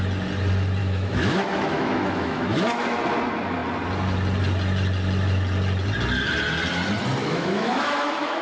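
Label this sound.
car engine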